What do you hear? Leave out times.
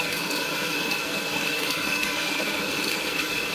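Portable electric dry mill grinder running steadily while it grinds corn grits.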